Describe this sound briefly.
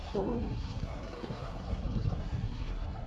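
Spinning reel being cranked as a hooked burbot is reeled in, over a steady low rumble.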